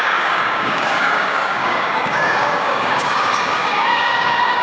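Basketball being dribbled on a hardwood gym floor during play, with players' voices in the background and the echo of a large hall.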